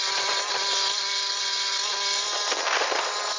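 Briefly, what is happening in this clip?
Gasoline-engine walk-behind stump grinder running at full speed, its cutter wheel grinding into a tree stump with a steady engine note and a high hiss of chips, swelling briefly several times as it bites.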